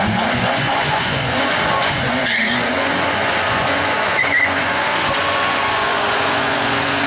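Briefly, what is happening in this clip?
Holden VN Commodore doing a burnout: the engine revs up and is held at high revs while the rear tyres spin and squeal on the pad.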